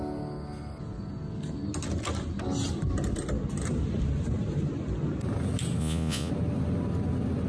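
A scattering of sharp clicks from wall light switches being pressed, over a steady low room noise.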